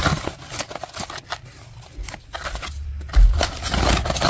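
A cardboard box being opened and handled: flaps and packaging scraping and crinkling in a run of uneven clicks and rustles, louder a little past three seconds in and near the end.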